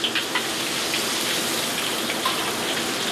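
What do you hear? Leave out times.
Hot oil sizzling steadily as food deep-fries, with scattered small crackles and pops over a faint low hum.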